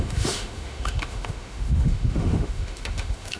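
Handling and movement noise as she walks with the phone: rustling and a few sharp clicks over an uneven low outdoor rumble.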